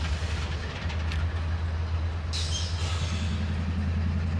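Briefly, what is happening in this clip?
CSX diesel-electric locomotives running with a steady low engine drone as they move a string of covered hoppers slowly through the yard.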